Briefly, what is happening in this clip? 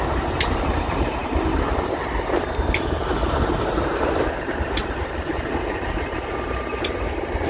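Steady low engine rumble.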